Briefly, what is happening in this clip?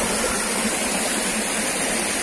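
Small rocky creek with clear water running over stones, a steady rush of flowing water.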